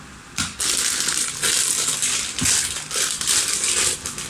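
Clear plastic packaging bag crinkling as it is handled around a coiled cable, with one sharp knock about half a second in.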